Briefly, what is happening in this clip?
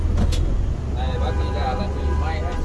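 Coach's diesel engine and road noise heard from inside the cabin as the bus drives along.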